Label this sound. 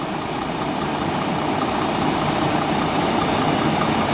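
fire engine siren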